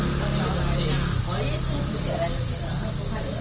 碧雲寺, Hsiao Liouciou Island - in front of the temple
In the square in front of the temple, Traffic Sound
Zoom H2n MS+XY
Pingtung County, Taiwan